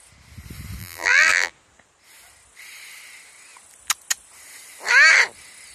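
Eurasian eagle owl giving two loud, harsh calls about four seconds apart, each falling in pitch, with two sharp clicks between them.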